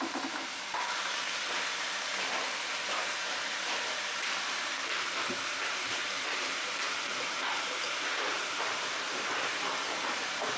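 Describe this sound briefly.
Chopped chicken and vegetables sizzling in a frying pan over a gas flame, with a steady hiss.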